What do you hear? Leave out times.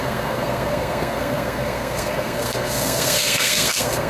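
Marker tip drawing on paper while an outline is traced: a few faint scratches early.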